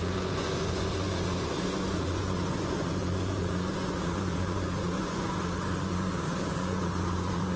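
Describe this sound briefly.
Kubota DC-70G Plus combine harvester running under load as it cuts rice.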